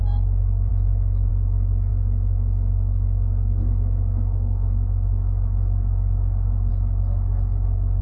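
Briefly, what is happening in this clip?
1898 Hudson Bros-built electric tram C 29 running along the track, a steady low rumble.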